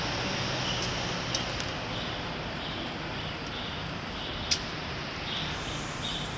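Steady city traffic noise, a low rumble and hiss, with a run of faint short high-pitched notes and a few light clicks.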